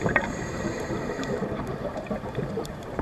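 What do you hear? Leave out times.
Scuba diver breathing through a regulator underwater: short hissing inhalations alternating with louder bubbling rushes of exhaled air, about four breaths.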